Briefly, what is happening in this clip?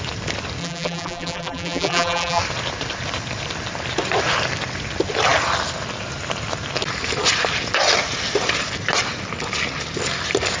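A meat-and-vegetable stir-fry sizzling in a wok, with a metal ladle repeatedly scraping the wok and clinking as the food is scooped out.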